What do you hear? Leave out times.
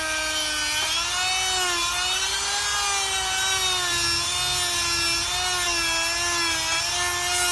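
Handheld rotary tool with a small bit grinding and shaping carved wood: a steady high motor whine with a grinding rasp.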